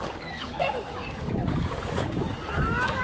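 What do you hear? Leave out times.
Busy swimming-pool ambience: many children's and adults' voices overlapping, with water splashing.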